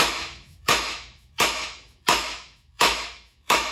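Six evenly spaced hammer blows, about one every 0.7 s, on a wooden block set against a piston in a Ford 4.6L DOHC aluminium engine block. Each blow rings briefly. The piston is stuck in its bore and is being tapped out.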